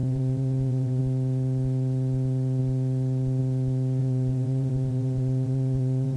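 Steady, muffled low hum made of several even tones: the Super Petrel's Rotax engine and propeller droning at climb power.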